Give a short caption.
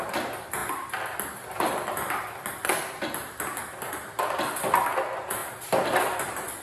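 Table tennis rally: a plastic ball clicks off the table and the rubber paddle again and again in a quick, steady rhythm as topspin returns are hit.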